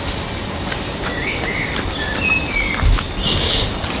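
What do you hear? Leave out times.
Steady rush of running creek water.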